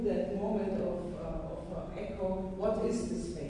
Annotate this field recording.
LIMINAL ZONES WORKSHOP, CYPRUS, Nikosia, 5-7 Nov 2008, Angela Meltiopoulos at her lecture "the blast of the possible"